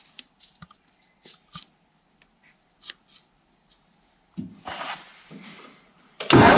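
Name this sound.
tractor starter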